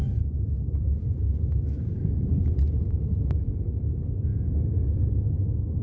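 Steady low rumble of a car on the move, road and tyre noise heard from inside the cabin.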